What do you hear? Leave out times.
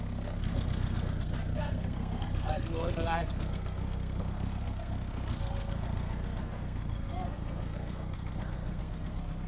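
Engine of a lifted 4x4 off-road truck running at low speed as it crawls up a deep rutted dirt trail.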